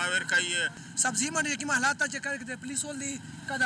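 Speech only: men talking into a reporter's microphone, with a different, higher voice taking over about a second in.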